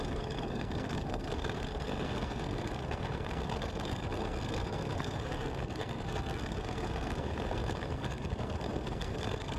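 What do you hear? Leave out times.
A bobsled running at speed down an iced track: a loud, steady rumbling rush of the runners on the ice mixed with rushing air, heard from on board the sled.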